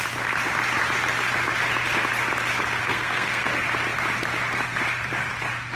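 Audience applauding: dense clapping that starts abruptly and tapers off near the end.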